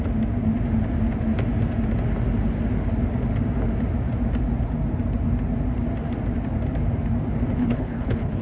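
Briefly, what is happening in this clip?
City bus running, heard from inside the cabin: a steady engine and road rumble with a low hum that fades as the bus slows in traffic.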